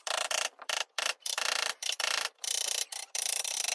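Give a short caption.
Wooden cat-tree parts handled and set down with scattered light knocks and clicks.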